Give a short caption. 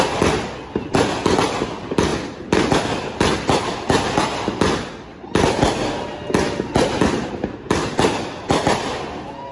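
Consumer fireworks going off close by.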